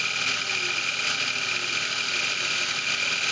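CNC Optimum BF20L milling machine cutting aluminium with an end mill under flood coolant: a steady high-pitched cutting whine over the spindle noise, with faint lower tones sliding in pitch.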